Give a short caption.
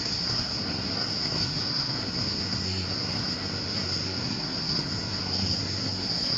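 Dense insect chorus in farm vegetation: a steady, high, evenly pulsing trill that runs without a break.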